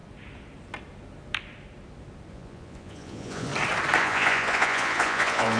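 Two sharp clicks of snooker balls, a cue striking the cue ball and then the cue ball hitting the black, about a second and one and a half seconds in. From about three and a half seconds in, an arena audience applauds loudly as the black goes down.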